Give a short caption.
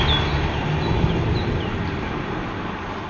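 Škoda Superb driving past.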